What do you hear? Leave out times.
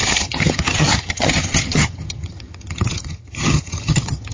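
Packing tape being picked at with fingernails and peeled off a cardboard box, in irregular rasping tears and crackles.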